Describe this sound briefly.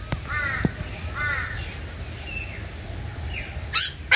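Aviary birds calling.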